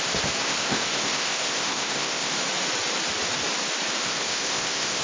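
Steady hiss of microphone background noise, with no distinct sound over it.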